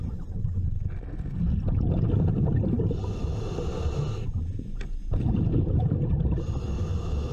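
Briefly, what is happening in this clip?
Scuba diver breathing through a regulator underwater: a continuous low rumble of bubbling.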